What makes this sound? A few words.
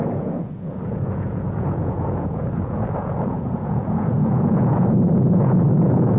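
jet aircraft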